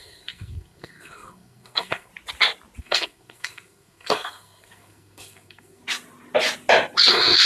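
Scattered soft knocks and rustles from a handheld phone being carried while walking. Near the end comes a louder hiss, about a second long.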